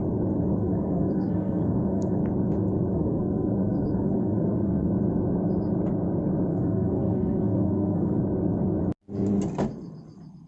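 LG microwave oven running in grill mode with the rotisserie turning: a steady electrical hum. About nine and a half seconds in there is a sharp click, and the hum dies away.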